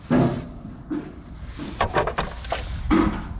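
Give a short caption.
Irregular knocks, clunks and scrapes of hands and tools working on a quad bike during an oil change.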